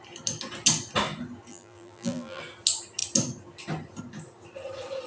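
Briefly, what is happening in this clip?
Adjustable wrench clicking and scraping against a metal fitting at the back of a ceramic toilet as the fitting is turned, in irregular sharp clicks and short scrapes.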